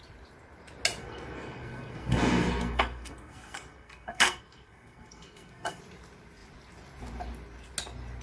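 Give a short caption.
A plastic spoon stirring thick, wet slime in a glass bowl.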